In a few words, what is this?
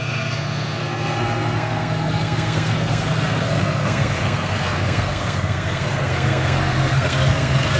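steam whistle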